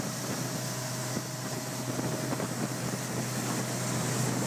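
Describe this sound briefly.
Motorboat engine droning steadily at towing speed, under the rush of the wake and wind buffeting the microphone.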